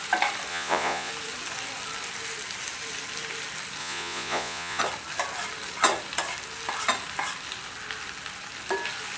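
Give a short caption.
A steel spoon stirring steamed sprouted green gram through a mustard-seed tempering in a metal kadai, with repeated scrapes and clinks against the pan over a steady sizzle of hot oil.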